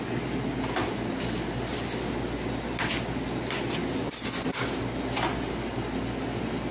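A metal bench scraper clicking and tapping against a marble counter as it cuts portions from a mass of pizza dough: a handful of short, sharp taps, the sharpest about four and a half seconds in, over a steady low room hum.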